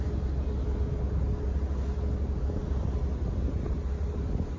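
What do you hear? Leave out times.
Staten Island Ferry under way.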